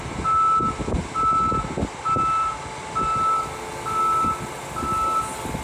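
A vehicle's backup alarm beeping at an even pace, a little under one beep a second, with wind buffeting the microphone.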